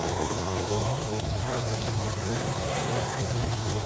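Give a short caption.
Stihl FS 220 brushcutter's two-stroke engine running steadily.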